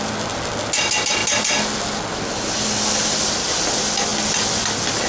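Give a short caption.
Radishes and butter sizzling in a hot skillet.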